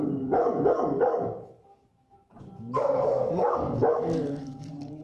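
Dog barking in two spells, each about two seconds long, with a short quiet pause between them.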